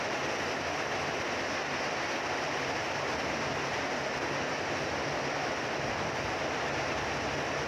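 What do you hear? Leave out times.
Heavy rain pouring down steadily: a dense, even hiss with no breaks.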